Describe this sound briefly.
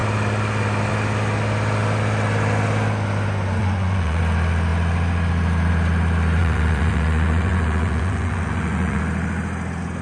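Landini Legend 115 tractor's diesel engine working steadily under load as it pulls a tine cultivator through ploughed soil.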